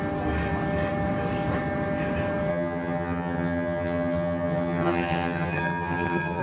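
Bombardier Flexity 2 tram heard from inside the passenger saloon while running: a steady rumble of wheels and running gear with the whine of the electric traction drive held on several steady tones. About five and a half seconds in, a higher set of whine tones joins and one tone begins to fall.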